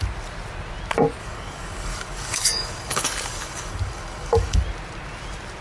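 A kitchen knife in a leather sheath knocking on a thick wooden cutting board as the blade is drawn out and handled: a handful of sharp wooden knocks, the loudest about one and four and a half seconds in, with a brief metallic ring of the blade about two and a half seconds in.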